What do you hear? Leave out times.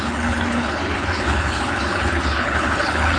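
Outdoor street ambience.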